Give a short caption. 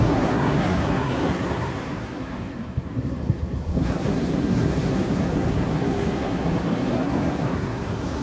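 Ocean surf breaking and washing up a sandy beach, swelling and fading with each wave, with wind rumbling on the microphone.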